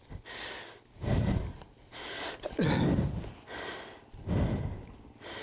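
A person breathing hard and panting close to the microphone, about one loud breath a second, with one louder breath about halfway that falls in pitch.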